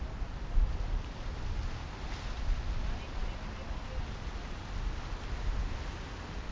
Soundscapes > Urban
Mumbai city - waves and traffic
Recorded this one afternoon in Mumbai, India as the waves crashed the stones on one side, and traffic continued with its rhythm on the other side. I moved my zoom h1n recorder 360 degrees to get in the soundscape of the city surrounded by sea.
ambience, city, field-recording, india, mumbai, people, sea, soundscape, traffic, waterbody